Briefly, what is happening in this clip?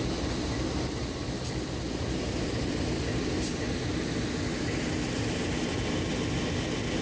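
CC203 diesel-electric locomotive idling while it waits to depart: a steady, deep engine rumble ("deru") with no change in pace.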